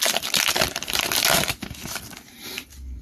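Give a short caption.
A foil Pokémon card booster pack being torn open and its wrapper crinkled.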